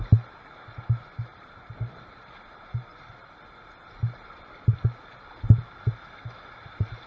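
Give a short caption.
Kayak running river rapids: irregular short, low thumps against the hull from water and the paddle strokes, over a faint steady rush of water.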